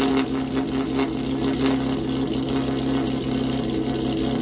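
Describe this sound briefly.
Nissan 350Z's 3.5-litre V6, fitted with Tomei camshafts, idling steadily through its exhaust shortly after a cold start.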